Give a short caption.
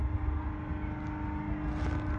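Motorboat underway at cruising speed: its engine running steadily with a low rumble and a constant hum.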